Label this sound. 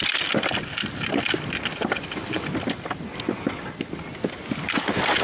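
handling knocks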